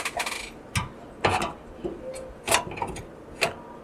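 Radeon RX 5600 XT graphics card being fitted into the PCIe slot of a sheet-steel mining case: about five sharp clicks and knocks, roughly a second apart, as the card's metal bracket and edge tap against the case and the slot.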